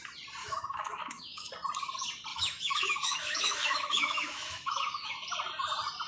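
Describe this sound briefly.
A group of house crows calling over and over, harsh short calls in quick succession, mixed with higher chirping and trilling from other birds.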